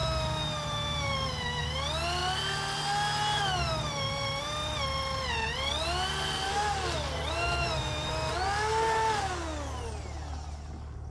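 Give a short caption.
Electric drill boring a bolt hole through a wooden post: a steady motor whine.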